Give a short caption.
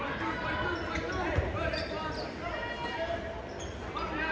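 Basketball dribbled on a hardwood gym floor, its bounces echoing in the large hall, with the voices of players and spectators going on throughout.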